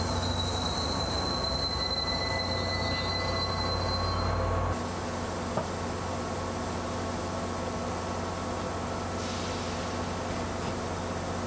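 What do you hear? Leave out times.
MBTA commuter rail train with bilevel coaches passing close by, its wheels running steadily on the rails.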